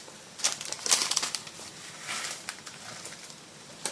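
Plastic instant-noodle packet crinkling and rustling in several short bursts, over a steady hiss from noodles boiling in a pan.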